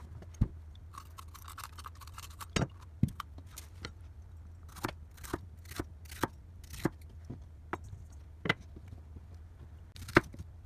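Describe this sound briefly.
Chef's knife slicing bell pepper, onion and asparagus on a wooden cutting board.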